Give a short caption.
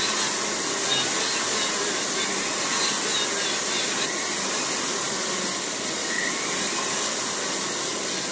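Jeweller's rotary handpiece running a small sanding and polishing bit against a silver earring.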